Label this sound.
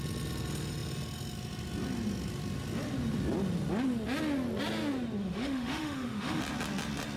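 motorcycle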